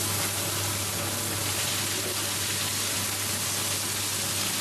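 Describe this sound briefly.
Mussel and shrimp pancake batter frying in hot oil on a wide flat griddle pan, a steady loud sizzle, with metal spatulas scraping and knocking against the pan now and then. A steady low hum runs underneath.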